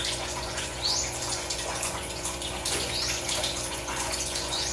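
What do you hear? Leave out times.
Water running and dripping from the tap of a bottle brine-shrimp hatcher into a net sieve as the hatched baby brine shrimp are drained off and strained.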